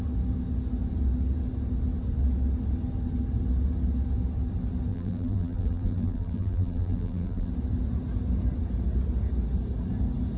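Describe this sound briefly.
Airbus A350-900 cabin noise while taxiing: a steady deep rumble from the airliner rolling on the ground with its engines at idle, plus a steady hum.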